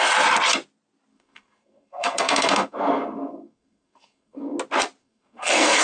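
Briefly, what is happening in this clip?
Small magnetic balls being handled: strips of balls rubbed and slid against each other in short bursts, with sharp clicks as balls snap together.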